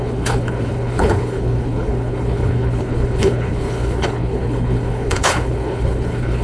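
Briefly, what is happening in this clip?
Crew-cabin deck hatch lid on a yacht's cockpit being shut with one loud, short knock.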